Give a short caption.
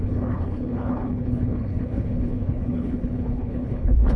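Steady cabin rumble and engine hum inside a Boeing 787-8 rolling along the ground.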